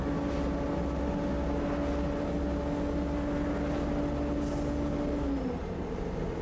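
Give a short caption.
Volvo B7TL double-decker bus's engine and drivetrain under way, heard from inside the upper deck.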